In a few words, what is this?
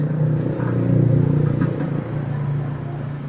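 vehicle engine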